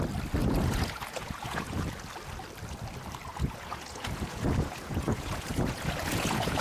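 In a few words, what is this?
wind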